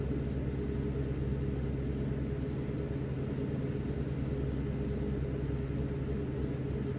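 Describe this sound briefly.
Farm tractor's diesel engine running steadily under way, pulling a trailer, heard from inside the cab.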